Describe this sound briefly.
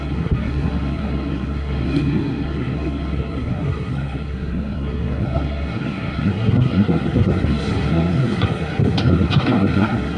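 Caterpillar hydraulic excavator's diesel engine running under load as it swings, digs and lifts soil.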